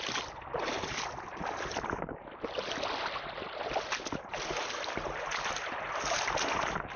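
Small waves washing over a pebble-and-cobble beach, with scattered sharp clicks of stones throughout.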